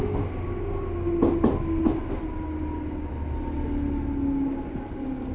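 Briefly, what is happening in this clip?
Tobu 9000 series electric commuter train running, heard on board as it slows. Its motor and gear whine glides steadily down in pitch while the running noise fades. The wheels clack over rail joints a few times.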